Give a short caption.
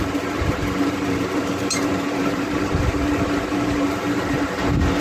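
Steady hum of a small motor.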